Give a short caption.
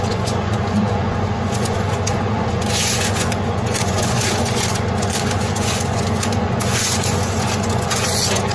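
A spatula scrapes under a crisp sheet of unleavened flatbread while the parchment paper beneath it crinkles and rustles as the bread is flipped on an oven tray.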